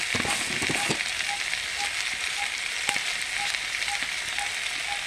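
Potato and tomato pieces sizzling steadily in hot oil in a kadhai, with a few light clicks in the first second and one more about three seconds in.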